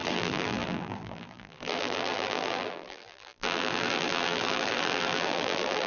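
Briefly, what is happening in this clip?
Automatic machine-gun fire in long, sustained bursts.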